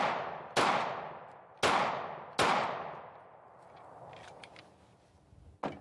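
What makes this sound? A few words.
pistol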